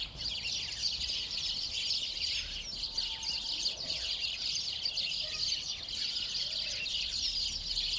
Überraschend viele Spatzen versammeln sich in Büschen und pflegen den geräuschvollen Austausch